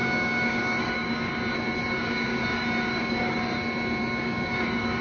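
NEMA 23 stepper motors on a bench test rig, driven by stepper drivers under LinuxCNC, running with a steady whine made of several pitches.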